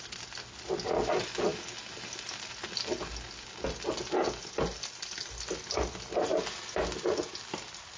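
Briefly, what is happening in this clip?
Egg-battered skewers of ham, crab stick, vegetables and pork sizzling in hot oil on an electric griddle pan, with a steady hiss. A metal spatula clicks and scrapes against the pan again and again as the pieces are turned.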